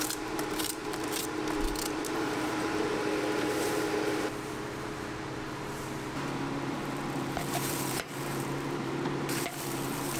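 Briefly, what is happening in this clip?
Steady hum of kitchen machinery, with occasional sharp clicks and knocks of utensils and the scrape of a metal spatula spreading whipped cream on a waffle.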